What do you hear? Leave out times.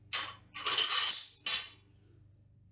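Metal clinking and rattling from a barbell's plates and collar being handled.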